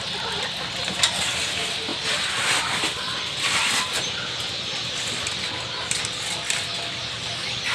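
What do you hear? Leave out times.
Guinea pigs moving about with faint scattered rustles and light knocks.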